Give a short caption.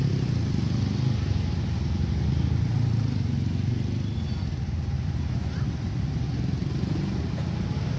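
Slow-moving road traffic of motorcycles and a coach bus, their engines running as a steady low rumble.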